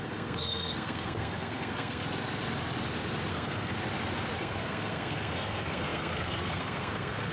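Street traffic: car and motorbike engines running and passing close by in a steady din. A brief high beep comes about half a second in, and a faint high whine runs through the middle.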